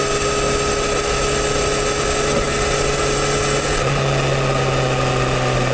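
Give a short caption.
Kawasaki Z900RS inline-four engine running through its stock full exhaust system while cruising.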